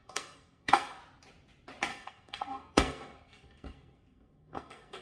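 Plastic diffuser cover being pressed and snapped into the rail of an LED corner floor lamp: a string of sharp pops and clicks, the loudest about one and three seconds in. Each pop is the sign that that section of the cover has seated in the rail.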